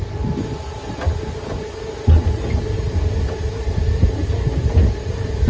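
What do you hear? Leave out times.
Boardwalk tram car running: a steady whine from its drive, with irregular low bumps, knocks and rattles as it rolls along.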